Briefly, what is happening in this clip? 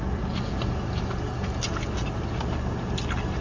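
Steady low hum of a car idling, heard inside the cabin, with a few soft clicks of chewing scattered through it.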